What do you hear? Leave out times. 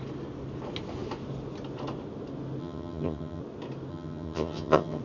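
Sharp clicks and small ticks of hand tools on electrical wiring, a wire stripper and crimp tool working the ends of the pump motor's wires and connectors.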